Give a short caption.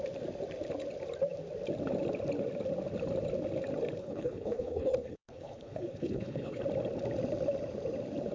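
Scuba diving underwater.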